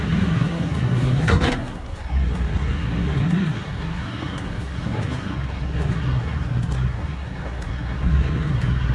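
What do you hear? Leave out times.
Toyota LandCruiser 79 series V8 turbo-diesel engine running at low revs as the truck crawls over rocks and rutted dirt.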